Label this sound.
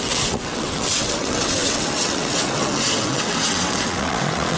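engine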